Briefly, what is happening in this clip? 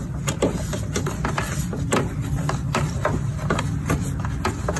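Irregular small clicks and taps of screws being refitted and tightened into the plastic tail-light housing of a Daihatsu Terios Kid, over a steady low hum.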